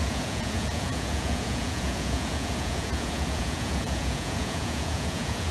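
Loud, steady rush of a waterfall heard from close beside the falling water; it cuts off suddenly at the end.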